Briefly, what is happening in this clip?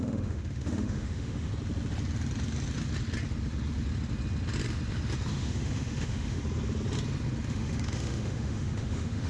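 Kawasaki KFX 700 V-Force quad's V-twin engine running as it drives over rough, muddy ground, heard close up from a camera on the quad, with knocks and rattles from the chassis over bumps.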